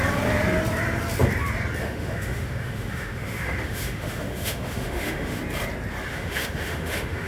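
A knife cutting into the skin and flesh of a large tuna on a wooden block, heard as short crisp scrapes and ticks in the second half, with a single sharp knock about a second in. Birds call repeatedly in the background.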